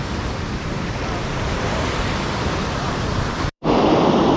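Ocean surf washing on a beach, with some wind. The sound cuts out for a split second near the end, then the surf continues.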